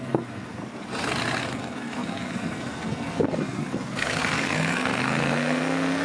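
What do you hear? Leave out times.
Truck engines revving while a stuck pickup is pulled out of the mud.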